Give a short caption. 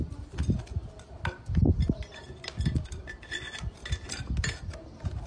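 A black-and-white bird working a stick and its beak against a glass jar on concrete, making light irregular clinks, taps and scrapes of glass and wood, with a few dull low knocks mixed in.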